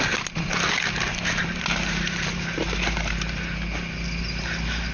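Rustling and crackling of leaves and brush as a person moves through plants, busiest in the first three seconds.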